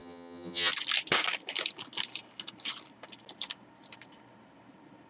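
Trading cards being flicked and shuffled through by hand: a quick run of crisp card-edge clicks and rustles, with a sharp snap about a second in, thinning out by about four seconds.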